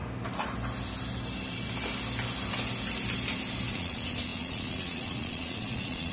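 Cushaw-squash pancake batter sizzling in a hot pan, a faint steady hiss that comes up about half a second in and slowly grows, with a few light ticks.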